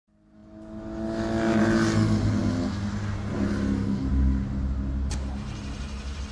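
A motor vehicle engine running, swelling up over the first two seconds, with a single sharp click about five seconds in.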